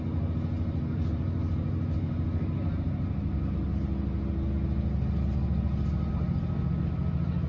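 Class 165 diesel multiple unit's underfloor diesel engine working hard as the train accelerates away from a station, heard from inside the carriage as a steady low drone that grows slightly louder about halfway through.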